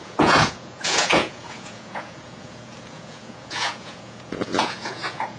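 Plastic-wrapped food packages being handled at a kitchen counter: short bursts of crinkling plastic and items knocking on the counter, with a quiet stretch in the middle.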